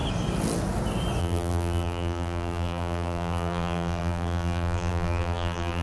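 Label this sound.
vehicle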